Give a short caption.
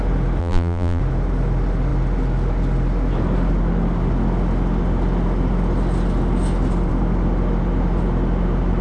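Engine of a piece of farm machinery running steadily at constant speed.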